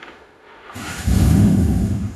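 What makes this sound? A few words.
car engine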